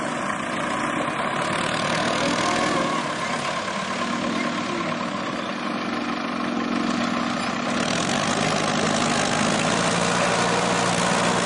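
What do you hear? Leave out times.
Mahindra Arjun Nova 605 DI-i tractor's four-cylinder diesel engine running steadily under load, driving a Maschio rotary tiller through dry soil.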